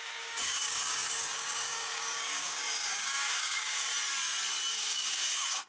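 Metabo HPT 36-volt MultiVolt cordless 7-1/4-inch circular saw spinning up with a rising whine and running free for a moment, then cutting lengthwise through a wooden board for about five seconds. Near the end the blade leaves the wood and the motor winds down.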